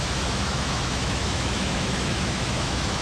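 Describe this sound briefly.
Loud, steady wind rush over a wing-mounted camera on a Bücker Jungmann biplane in flight, with the engine's low drone underneath.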